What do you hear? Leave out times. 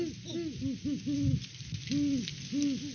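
Great horned owls hooting.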